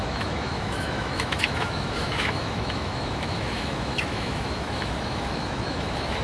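Steady outdoor background noise with a constant high, thin insect-like drone, and a few faint small clicks and taps.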